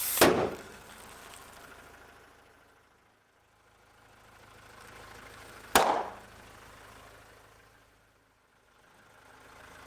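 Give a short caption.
A car tyre crushing objects one after another.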